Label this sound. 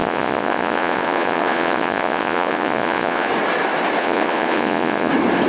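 freight train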